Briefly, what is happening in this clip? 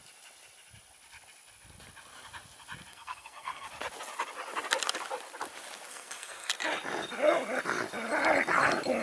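A dog panting close by.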